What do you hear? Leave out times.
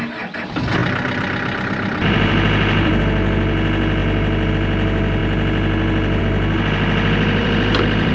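Hyundai HX85A excavator's diesel engine starting from silence.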